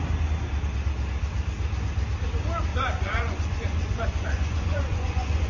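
1967 Corvette's 427 V8 with Tri-Power triple carburetors idling steadily with a fast, even low pulse while the carburetors are being adjusted.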